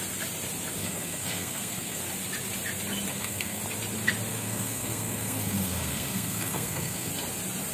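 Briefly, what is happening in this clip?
Water spraying from a garden hose nozzle onto a glass door and tile floor: a steady hiss, with a few light knocks.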